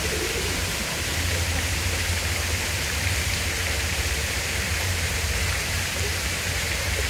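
Park fountain's water splashing steadily into its pool, a constant hiss, over a steady low rumble.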